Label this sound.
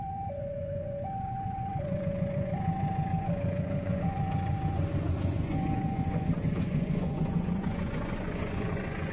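level crossing alarm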